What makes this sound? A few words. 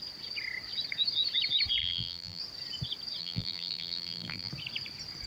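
grasshopper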